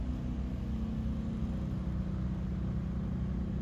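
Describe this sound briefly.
Kubota diesel engine of an SMC TL-90 lighting tower running steadily.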